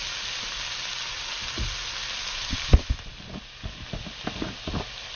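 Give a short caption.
Sliced bell peppers and onions sizzling in oil in a nonstick skillet.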